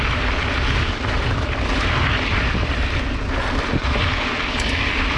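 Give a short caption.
Wind buffeting the microphone of a handlebar-mounted action camera on a mountain bike rolling over a dirt track, with tyre hiss and scattered knocks from bumps.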